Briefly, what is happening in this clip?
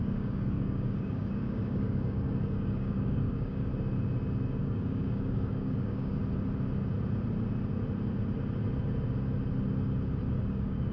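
Piper PA-46 Malibu's piston engine and propeller droning steadily at low power during the landing.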